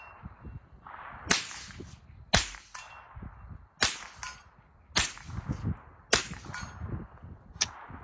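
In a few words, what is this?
rifle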